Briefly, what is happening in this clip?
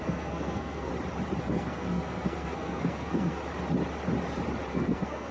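Offshore rig deck noise: a steady machinery hum under rough noise.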